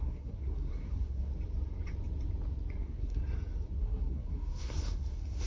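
Gloved hands handling a bundle of scooter motor wires and plastic connectors: faint small ticks, then a louder rustling near the end, over a steady low rumble.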